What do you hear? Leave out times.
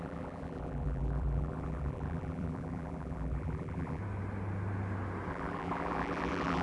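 Engines of airport ground-support vehicles running, with a steady low hum.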